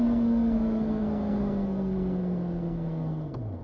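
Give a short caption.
Honda CB650R's inline-four engine running under way.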